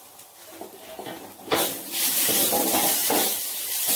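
Wooden spatula stirring grated coconut in a dry metal wok: a scraping, rustling hiss with repeated louder strokes against the pan, starting suddenly a little under two seconds in. The coconut is being dry-toasted without oil over a very low flame.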